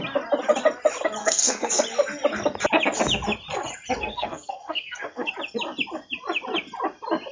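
Free-range village chickens clucking, several at once, with many short overlapping calls coming in quick series in the second half. A couple of brief rustling noises break in near the start.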